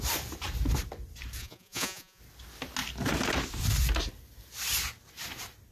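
Footsteps in sandals on a concrete porch and the crinkle and soft thud of a paper takeout bag being set down on a doormat, the loudest handling about three seconds in, then steps walking away.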